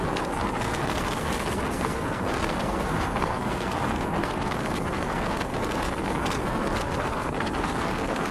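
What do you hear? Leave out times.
Mumbai local train running at speed: a steady rumble of wheels on rails mixed with wind rushing over the microphone.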